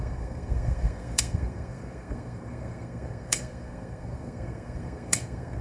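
Hand pruning shears snipping through vine stems three times, sharp single clicks about two seconds apart, over a steady low rumble.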